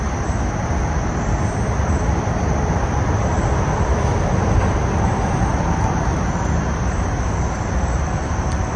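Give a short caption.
Insects trilling steadily in one high, unbroken note over a low, steady rumble.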